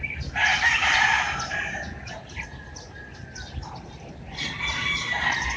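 A rooster crowing about half a second in, and crowing again near the end, with small birds chirping in between.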